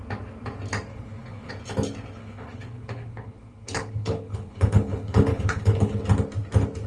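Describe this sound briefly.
A long screwdriver turning the central screw of a bath waste's chrome plug grate, tightening the waste to the bath.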